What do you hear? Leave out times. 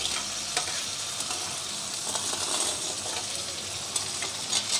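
Tomato-onion masala sizzling in hot oil in a steel kadhai as drained macaroni is tipped in from a steel colander. A spatula scrapes the pasta in, giving scattered scrapes and clinks of metal against metal.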